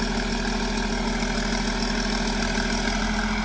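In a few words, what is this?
bulldozer engine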